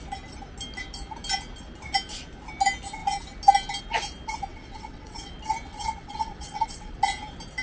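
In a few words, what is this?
cowbell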